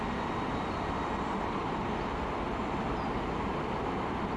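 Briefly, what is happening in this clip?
Class 150 Sprinter diesel multiple units' underfloor diesel engines running.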